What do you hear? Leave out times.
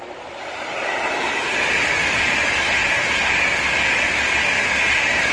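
LNER intercity express train running through the station at speed.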